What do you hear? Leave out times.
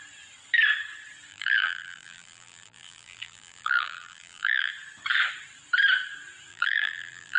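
Monkey calls used as a lure.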